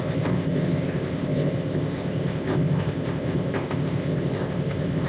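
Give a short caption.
Front-loading washing machine turning its overloaded drum in the final rinse: a steady motor hum with water sloshing and clothes tumbling.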